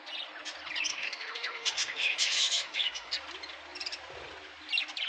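Budgerigars chirping and chattering, many quick high chirps overlapping, thickest about one and a half to two and a half seconds in and again near the end.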